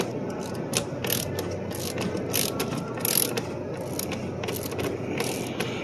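A 3/8"-16 tap being turned by hand into a steel door frame with a ratcheting refrigeration service wrench, the ratchet clicking in short, irregular strokes. The threads are being cut dry, without lubricant.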